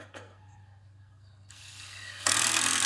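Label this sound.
power drill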